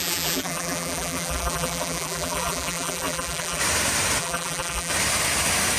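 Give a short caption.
Steady rushing of running water from a garden stream and waterfall, an even hiss with no separate events.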